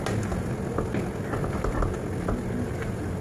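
Apple slices cooking in butter and brown sugar in a frying pan, a low steady sizzle with a few scattered small pops and ticks.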